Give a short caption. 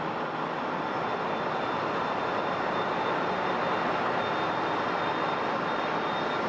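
Airliner engines running steadily: a loud, even rush with a thin high whine.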